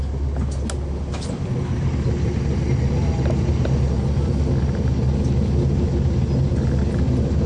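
Caterpillar C13 diesel engine of a 2009 NABI 416.15 transit bus running, heard from inside the bus cabin; its low rumble grows louder from about one and a half seconds in. A couple of sharp clicks come about half a second in.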